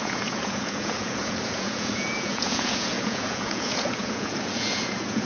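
Shallow lake water lapping and sloshing softly at the shore as a pike is held in it by the tail, with a few small splashes, under steady wind noise on the microphone.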